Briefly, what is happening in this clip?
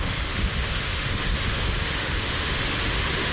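Motorcycle engine accelerating.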